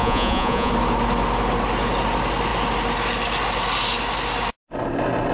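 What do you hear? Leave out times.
Shop power tools working a wooden handle.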